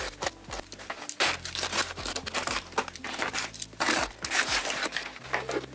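A taped cardboard shipping box being opened by hand: irregular crackling, tearing and rustling of packing tape, cardboard flaps and the packaging inside.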